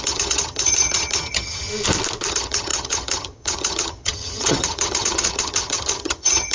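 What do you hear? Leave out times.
Manual typewriter being typed on fast.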